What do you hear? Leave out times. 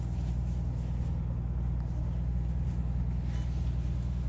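Diesel engine of an MCI Classic transit bus running steadily, heard from inside the passenger cabin as an even low drone, with a few faint short noises over it.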